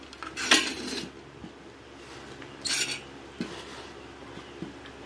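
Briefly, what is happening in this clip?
Metal cutlery clinking and scraping against a plate and a paper noodle cup in scattered strokes.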